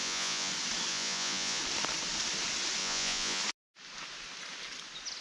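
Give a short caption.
Steady rain falling.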